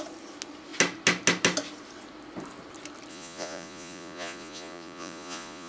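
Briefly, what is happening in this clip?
A wooden spatula stirring thick, creamy stroganoff sauce in a cast-iron Dutch oven: soft wet squelching and scraping against the pot.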